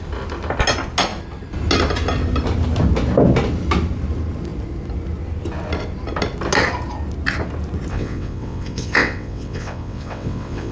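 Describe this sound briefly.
Cutlery clinking against plates during a meal.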